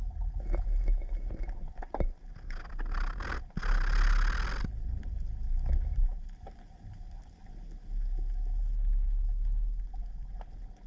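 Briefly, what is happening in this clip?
Underwater ambience picked up by a submerged camera: a steady low rumble of water moving around the housing.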